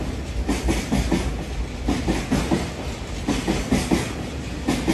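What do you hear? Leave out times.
Freight train of tank wagons rolling past, its wheels clattering over the rail joints in a repeated clickety-clack over a steady rumble.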